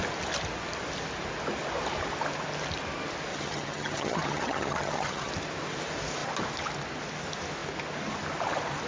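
Steady outdoor hiss of water and wind, with scattered light knocks and clicks and one sharper click about two-thirds of the way in.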